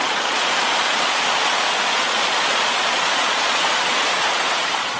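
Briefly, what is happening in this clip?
Steady rush of water, even and without rhythm.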